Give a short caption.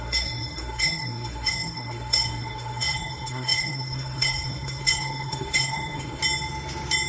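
A narrow-gauge train rolling slowly, heard from on board.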